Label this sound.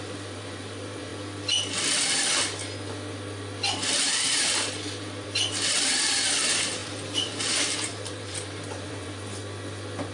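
sewing machine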